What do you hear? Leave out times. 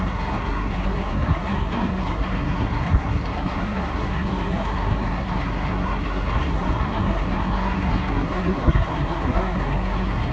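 Truck-mounted boat crane's engine running steadily.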